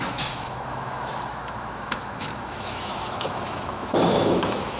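Hand-work noises while a braided poly hose is cut with a utility knife and worked off a barbed plastic fitting: scattered small clicks and rubbing. About four seconds in comes a single loud scraping thump that dies away within half a second.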